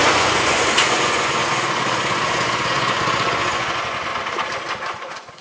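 Small gasoline engine of a Woodland Mills HM122 portable bandsaw mill running steadily, then dying away near the end.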